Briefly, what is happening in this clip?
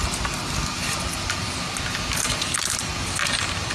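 Young raccoon chewing pieces of carrot: a scatter of short, sharp crunches over a low steady rumble.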